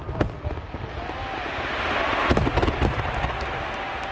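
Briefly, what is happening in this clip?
Aerial fireworks bursting: a dense run of sharp cracks and bangs.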